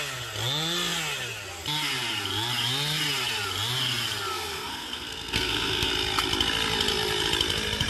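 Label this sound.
chainsaw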